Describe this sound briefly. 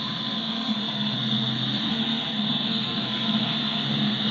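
A freight train's tank cars rolling past: a steady rumble and rail noise from the wheels that grows slightly louder through the stretch.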